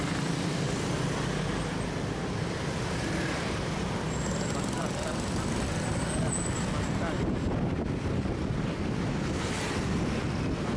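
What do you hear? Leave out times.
Steady road-traffic noise of cars and motorcycles, heard from a moving vehicle, with a continuous low engine and road rumble.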